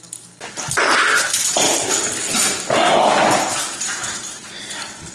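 Hungarian vizsla puppy giving two loud, rough, drawn-out barks about two seconds apart, each just under a second long.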